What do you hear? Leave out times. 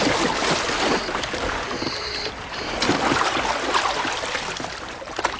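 Sea water splashing and sloshing at the side of a small boat, in uneven surges, as hands reach into the water to grab a body floating alongside.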